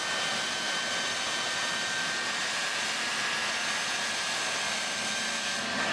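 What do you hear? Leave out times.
Jet dragsters' turbine engines idling.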